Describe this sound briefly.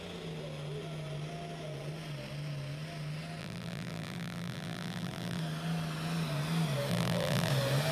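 Diesel engine of a 466 hot farm class pulling tractor running at full load as it drags the weight-transfer sled.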